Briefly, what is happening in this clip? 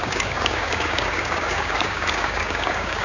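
Audience applauding.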